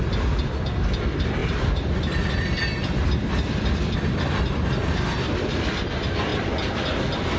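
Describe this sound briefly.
Freight cars of a train rolling past, wheels clacking and rumbling on the rails.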